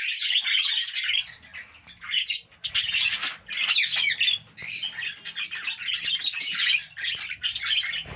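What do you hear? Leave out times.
A flock of budgerigars chattering and warbling: many overlapping chirps and squawky notes in long runs, with a few short lulls.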